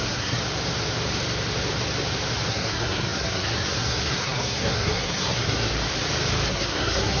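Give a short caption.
A delivery truck's engine idling, heard from inside the cab, under a steady hiss.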